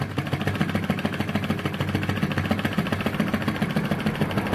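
Flame-licker model engine (alcohol flame drawn into the cylinder) running fast and very steady, with a rapid, even beat from its piston and valve.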